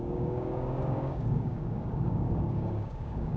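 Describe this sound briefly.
Toyota GR Yaris's turbocharged three-cylinder engine accelerating hard.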